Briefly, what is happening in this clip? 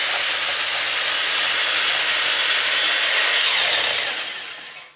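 Sliding miter saw running and cutting through a stack of construction-grade wooden legs clamped together in one gang cut. The saw noise is steady and loud.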